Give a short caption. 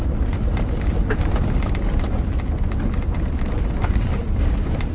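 Cabin noise of a 2017 Toyota 4Runner with its 4.0-litre V6 driving on a dirt road in high-range four-wheel drive.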